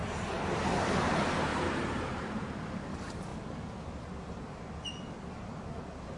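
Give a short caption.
Street traffic: a road vehicle passes close by.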